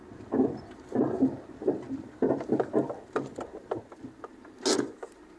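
Handling noise of a phone held inside a car: soft rustling and scraping with small clicks as it is moved about, and one sharp knock about four and a half seconds in.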